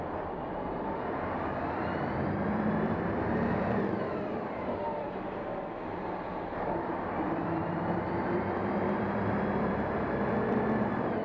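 City bus engine and transmission heard from inside the bus as it pulls away: a whine that rises in pitch as the bus speeds up, drops sharply at a gear change about three and a half seconds in, then climbs again and drops at the next gear change near the end.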